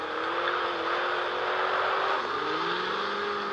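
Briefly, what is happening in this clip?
Ford Mustang V8 engines, one of them a 4.6-litre GT, running and lightly revved as the cars creep up to a launch line.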